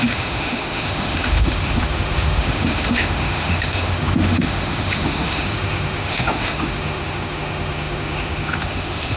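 Steady high-pitched insect buzzing, with scattered small clicks and taps as hands work through a nylon gill net, a few sharper ones about three and a half to four and a half seconds in.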